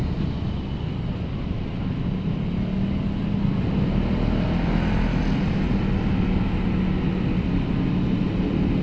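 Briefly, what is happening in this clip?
Vespa Sprint S scooter being ridden through city traffic: its engine runs under way beneath a steady rush of road and wind noise, with other motorcycles and cars around it.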